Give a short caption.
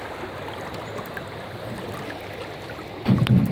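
Shallow river water rushing over a rocky riffle around a canoe.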